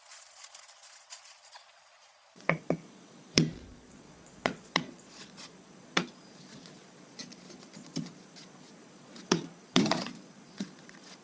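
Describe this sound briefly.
Sharp, irregular knocks and clinks of hand work on an old clay drain gully in a pit.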